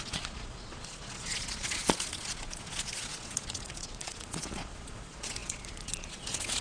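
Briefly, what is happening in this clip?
Thin clear plastic wrapping crinkling and crackling as it is handled and pulled out of a zippered sunglasses case.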